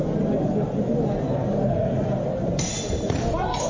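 Steel HEMA training swords clashing in two short, sharp bursts near the end, over a steady din of voices in a large sports hall.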